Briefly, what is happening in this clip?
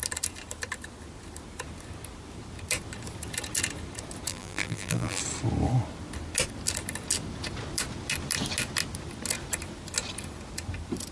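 Lock pick and tension wrench working the pins of a 5-pin Medeco high-security cylinder: irregular small metallic clicks and ticks, a few much sharper than the rest, as the pins are lifted and turned toward a set.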